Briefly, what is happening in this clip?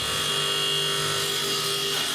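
Light scraping and tapping as wooden strips are marked with a pencil and square on a table-saw sled.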